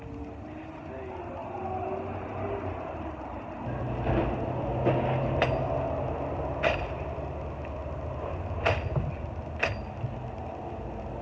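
Gerber Gator kukri machete chopping into shrub branches: about six sharp strikes between roughly three and a half and nine and a half seconds in, over a steady low rumble.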